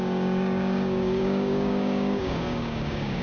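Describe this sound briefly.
Mason all-wheel-drive trophy truck's 1000-plus-horsepower engine running hard at speed, heard from the cockpit under heavy road and wind noise.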